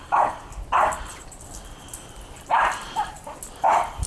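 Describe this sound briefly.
A dog barking, about five sharp barks at uneven intervals.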